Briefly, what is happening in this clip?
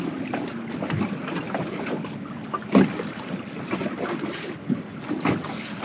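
Water lapping against a fishing boat's hull, with wind on the microphone and a few scattered knocks and clicks.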